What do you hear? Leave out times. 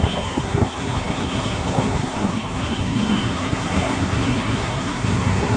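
Many motorcycle engines running together, a steady dense noise with no letting up.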